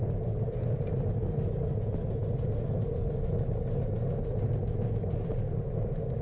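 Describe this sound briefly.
Steady wind and road rumble from riding a bicycle on cracked asphalt, picked up by a bike-mounted camera, with a constant hum in it and a few faint ticks from bumps.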